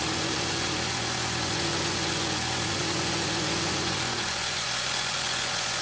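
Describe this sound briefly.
Industrial sewing machine running continuously.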